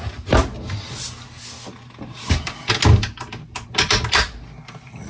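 Several sharp wooden knocks and clunks: a wooden cabin-sole floor hatch being set back into place and a locker latch being handled. The loudest knock comes about three seconds in, followed by a quick cluster of clicks.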